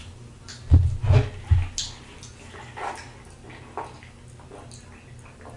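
Close-miked eating and drinking sounds: three dull thumps about half a second in, then soft wet mouth clicks and sips through a drinking straw from a mason jar.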